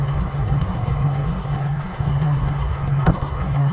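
Steady low electrical hum from the recording setup, with a single sharp click about three seconds in: a computer mouse click advancing the slide.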